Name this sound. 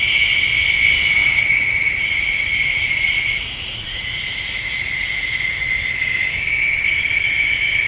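cricket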